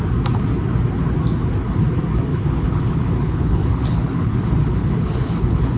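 A steady low rumble, with faint, short wet clicks of someone chewing a mouthful of sushi roll with closed lips.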